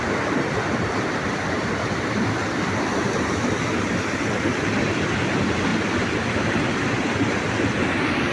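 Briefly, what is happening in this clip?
River whitewater pouring over rocks into a pool below: a steady, unbroken rushing noise.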